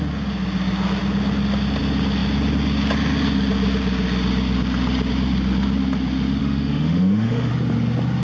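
Jeep Grand Cherokee's engine running steadily as it drives past, then revving up about three-quarters of the way through, dropping back briefly and rising again as it accelerates away.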